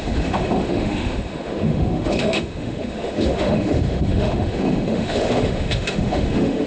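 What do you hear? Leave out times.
Wind buffeting the microphone aboard a small boat at sea, an uneven rumble that rises and falls, with a few sharp clicks.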